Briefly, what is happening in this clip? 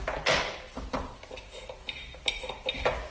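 Small handling noises: a scatter of clicks and light knocks.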